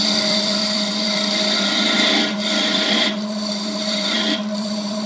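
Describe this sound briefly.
Wood lathe running with a steady motor hum while a hand-held turning chisel cuts the spinning wood, a continuous scraping of shavings coming off. The cutting breaks off briefly several times as the tool lifts from the wood.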